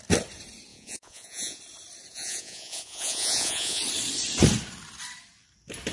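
Arrma Talion RC car with a 1700 kV brushless motor on 4S, driving. Gliding motor whine and tyre hiss are broken by several sharp thumps, the loudest about four and a half seconds in.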